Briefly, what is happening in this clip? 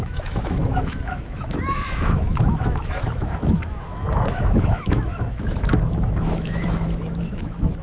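Water splashing and slapping against a kayak's hull as it moves over choppy water, with wind rumbling on the microphone.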